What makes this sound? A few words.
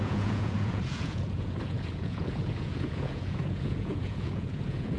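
boat wind noise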